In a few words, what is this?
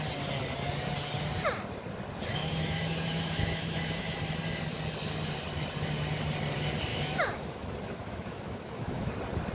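grinder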